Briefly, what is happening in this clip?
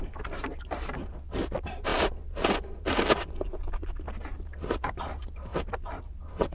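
Close-miked eating of ramen.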